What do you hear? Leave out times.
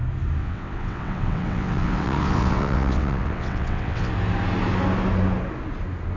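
Street traffic: a car engine running close by.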